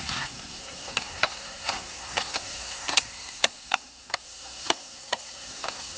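Footsteps on EventDeck Ultra interlocking plastic floor panels, each step a sharp clack, about two a second. Near the start there is a scraping rustle as a panel is set into place.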